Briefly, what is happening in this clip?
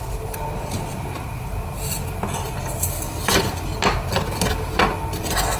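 Thin wire being threaded and pulled through pieces of toilet-roll cardboard.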